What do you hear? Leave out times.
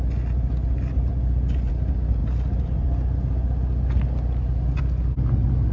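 ARB dual air compressor running with a steady low drone while airing up the tires.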